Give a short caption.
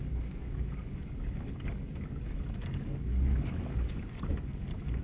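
Car driving on a dirt forest road, heard from inside the cabin: a low engine and tyre rumble that swells and eases, with gravel ticking and pinging against the underbody.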